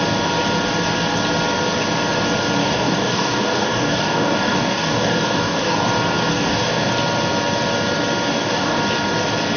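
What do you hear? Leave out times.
3-axis CNC mill cutting the teeth of a stainless steel gear with an end mill under flood coolant, on a full-depth finishing pass: a steady hiss of coolant spray with several steady whining tones.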